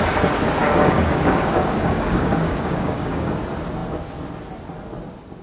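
Rain falling steadily with a low rumble of thunder, fading out gradually to silence over about six seconds.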